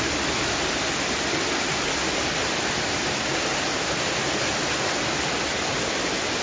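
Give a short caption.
Steady rushing of a creek and small waterfall spilling over rock ledges.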